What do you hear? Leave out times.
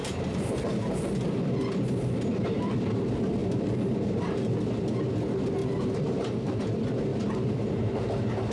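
A WT3000 diesel railcar running, heard from the gangway between two cars: a steady engine and running drone, with scattered clicks and knocks from the steel gangway plates shifting against each other and from the rail joints.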